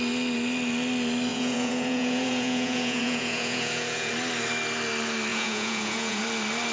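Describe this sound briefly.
2001 Dodge Ram's Cummins inline-six turbodiesel at full throttle while pulling a weight sled.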